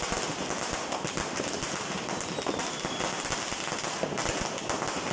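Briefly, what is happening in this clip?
A long string of firecrackers going off on the street, a rapid, unbroken crackle of small bangs that keeps up steadily without a pause.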